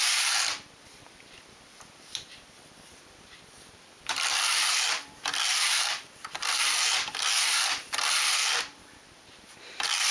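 Domestic flatbed knitting machine's carriage pushed back and forth across the metal needle bed, the needles rattling under it. There are seven short passes of under a second each: one at the start, a quick run of five from about three and a half seconds in, and one more near the end.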